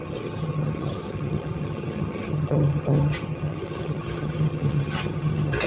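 Kitchen utensils knocking: two sharp knocks in quick succession about two and a half seconds in, then two more just before the end, over a faint steady background.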